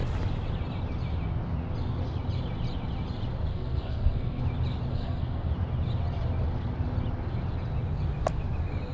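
Small birds chirping, short repeated calls, over a steady low rumble of outdoor ambience. A single sharp click near the end.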